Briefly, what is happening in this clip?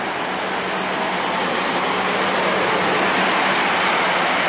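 Scania K230UB single-deck diesel city bus pulling away and driving off amid road traffic, its engine a steady low drone under tyre and traffic noise.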